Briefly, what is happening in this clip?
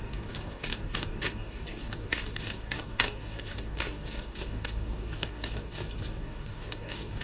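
A deck of Colour Goddess oracle casting cards being shuffled by hand. It opens with a brief rush of the two halves pushed together.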